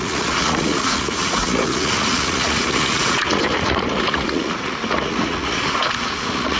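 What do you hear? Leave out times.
Steady rush of wind buffeting a rig-mounted camera's microphone, mixed with water hissing past a windsurf board planing at speed.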